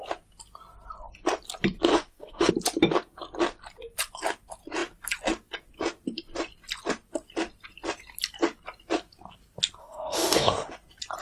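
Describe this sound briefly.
Close-miked mouth sounds of a person eating spicy meat-and-rice soup with kimchi: steady chewing and crunching made of many small wet clicks.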